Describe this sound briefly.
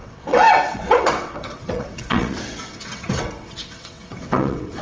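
Metal knocks and clinks of a new front-wheel-drive CV axle being handled and slid into the steering knuckle and wheel hub, irregular throughout.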